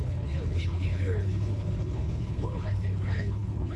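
Steady low rumble of a car on the move, heard inside the cabin, with a few quiet voice fragments over it.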